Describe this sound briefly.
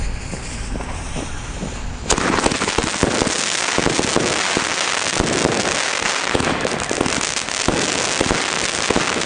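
Aerial firework shells bursting with a series of sharp bangs that ring out after each burst. After a short lull comes a loud hissing launch with falling whistling tones.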